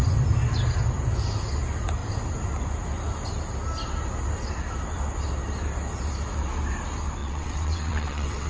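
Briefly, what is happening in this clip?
Outdoor background: a steady low rumble with faint, scattered bird chirps.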